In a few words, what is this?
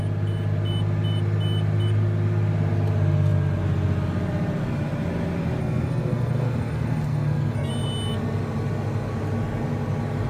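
tractor engine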